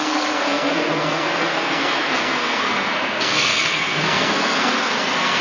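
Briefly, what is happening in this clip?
BMW E36 3 Series rally car engine revving hard while drifting, the revs rising and falling over and over as the throttle is worked.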